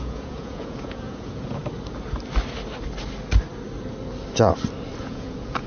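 Honeybees buzzing steadily around the hives, with a few soft low thumps partway through.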